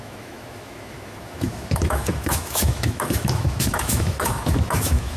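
Table tennis serve and rally. After a quiet first couple of seconds, the plastic ball clicks sharply in quick succession off the rubber-faced bats and the table, several hits a second, with low thuds mixed in.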